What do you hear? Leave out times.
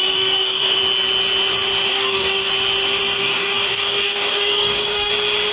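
Dremel rotary tool running at a steady high whine, its grinding stone truing the face of a bent engine valve.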